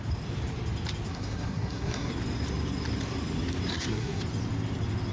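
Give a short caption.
A small close-quarters tubing cutter being turned slowly around soft copper refrigerant pipe, its wheel scoring the pipe wall, with a few light metallic clicks from the tool, over a steady low rumble.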